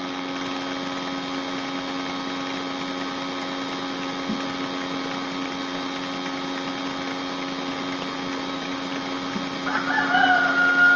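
Steady electrical hum with several fixed tones, and near the end a single drawn-out pitched animal call lasting about a second and a half, dipping slightly in pitch and then holding steady.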